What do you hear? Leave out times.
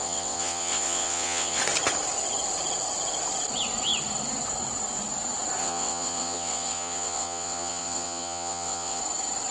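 Steady high-pitched insect chorus, trilling without a break.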